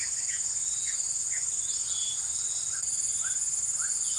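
Steady high-pitched drone of insects in riverside vegetation, with a run of short rising chirps that come more often in the second half.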